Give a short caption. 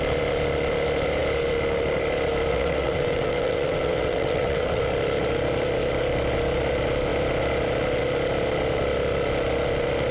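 Motorcycle engine running steadily, loud and close, holding an almost constant pitch with no revving.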